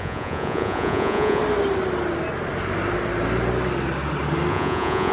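Jeepney's diesel engine and road noise heard from inside the open passenger cabin as it drives through traffic, with a wavering whine that rises and dips from about a second in until near the end.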